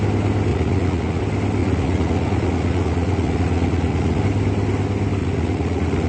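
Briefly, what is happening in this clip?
Antonov An-2's nine-cylinder Shvetsov ASh-62 radial engine running steadily at idle, turning the four-blade propeller, with no change in speed.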